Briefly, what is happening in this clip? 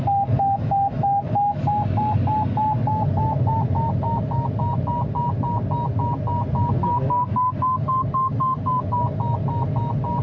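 Glider audio variometer beeping rapidly, its pitch wavering slowly up and down with the rate of climb: the sign of the glider climbing in lift. Under it is the steady rush of airflow around the ASK 21's cockpit.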